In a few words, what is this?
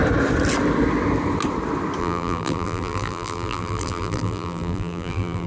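car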